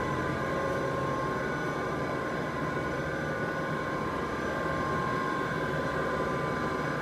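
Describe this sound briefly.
Running HDPE pipe extrusion line machinery: a steady, loud mechanical din with a constant whine of several tones over an even hum, unchanging throughout.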